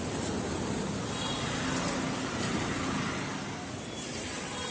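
Steady road-traffic noise with a low engine hum.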